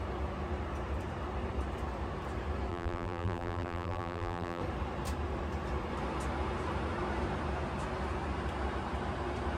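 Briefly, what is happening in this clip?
Steady cabin drone of a Boeing 757 in flight: engine and airflow noise with a constant low hum.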